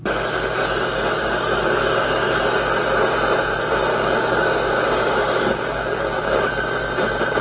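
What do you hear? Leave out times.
Lowe TX40 UK FM CB radio's speaker hissing with receiver static from the aerial.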